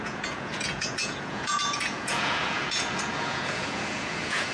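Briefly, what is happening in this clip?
Metal tools clinking and knocking on a cooling tower fan motor and its steel mounting frame: irregular sharp clicks, a few of them ringing briefly.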